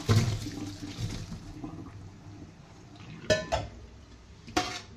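Hot water and blanched cauliflower florets poured from a steel pot into a stainless steel colander in a sink, the splashing dying away over the first two seconds as the water drains. Then a few sharp clinks of steel: two close together past the middle and one near the end.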